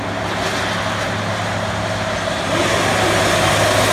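Highway traffic noise from below, with an approaching heavy truck's engine drone and tyre noise growing louder toward the end.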